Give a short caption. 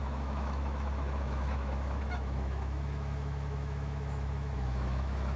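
Komatsu D20P bulldozer's diesel engine running under working load.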